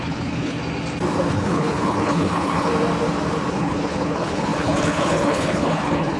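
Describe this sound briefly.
Street traffic noise with a steady low engine hum.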